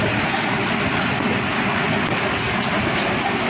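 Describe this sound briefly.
A steady hiss of noise throughout, broken by scattered sharp clicks and knocks.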